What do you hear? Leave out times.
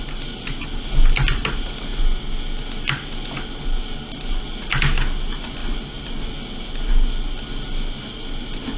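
Irregular clicking of a computer mouse and keyboard, light clicks broken by a few sharper ones.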